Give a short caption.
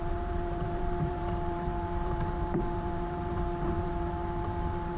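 Steady background hum made of a few constant tones over a low rumble.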